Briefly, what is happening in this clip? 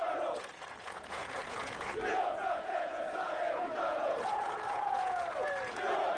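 A large crowd of football ultras chanting loudly together in unison.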